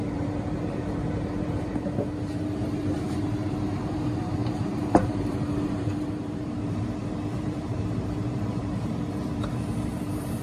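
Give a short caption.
Steady hum of a workshop machine motor running.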